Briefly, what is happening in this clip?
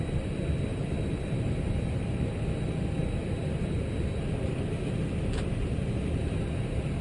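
Steady cockpit rumble and hum of an Airbus A320 on the ground.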